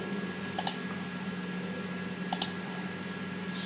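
Two faint computer mouse clicks about a second and a half apart, over a faint steady electrical hum.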